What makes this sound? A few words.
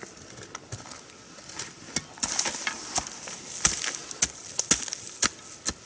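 hoe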